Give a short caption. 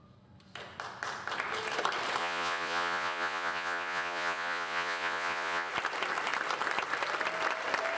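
Audience applauding.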